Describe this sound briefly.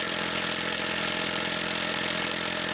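Mamod Minor 2 model steam engine running flat out: the single-cylinder engine and its flywheel give a fast, steady chuffing whirr with a hiss of escaping steam.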